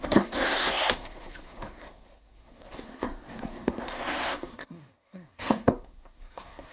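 Cardboard shipping box being handled open, its torn flap scraping and rustling, then a paper padded mailer crinkling and sliding against the cardboard as it is pulled out. The sound comes in uneven bursts, loudest about half a second in.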